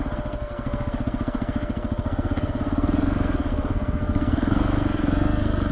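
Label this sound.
motorcycle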